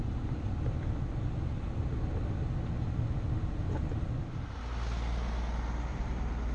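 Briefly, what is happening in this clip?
Fire truck engine running while driving, heard from inside the cab as a low, uneven rumble.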